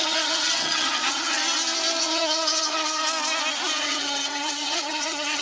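Several radio-controlled racing boats running flat out, their small motors making an overlapping high-pitched buzz whose pitches waver as the boats turn and pass.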